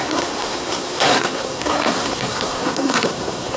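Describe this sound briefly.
Footsteps in snow: a few irregular crunches and crackles underfoot.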